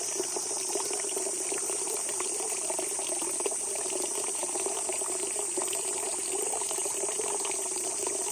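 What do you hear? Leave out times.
Spring water gushing up out of the ground, a steady, unbroken murmur of bubbling water.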